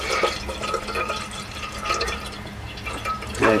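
Water being poured from an insulated bottle into a stainless steel kettle, a steady, fairly quiet pour as the kettle fills.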